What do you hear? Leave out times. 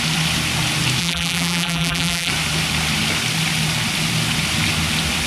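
Water from a tiered fountain splashing steadily into its basin, an even rushing hiss, over a low steady hum.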